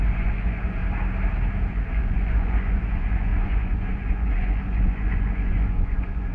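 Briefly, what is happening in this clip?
Diesel locomotive J26 319.325 running steadily as it hauls a ballast train slowly along the track, a constant low hum with a steady drone.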